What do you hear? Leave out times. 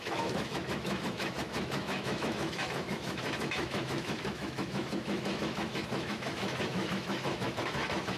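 Rock crushing plant running: a dense, steady clatter of machinery and rock.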